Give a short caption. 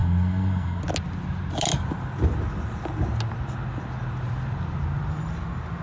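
A low engine hum whose pitch drifts up and down, with a few sharp clicks and knocks from handling over it.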